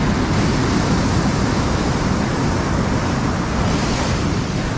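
Ocean surf breaking and washing over a rock ledge in a steady, loud rush, with wind buffeting the microphone.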